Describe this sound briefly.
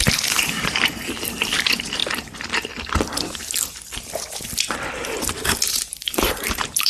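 Close-miked biting and chewing: teeth gnawing braised pork back rib meat off the bone, with dense, irregular crackles and mouth sounds throughout.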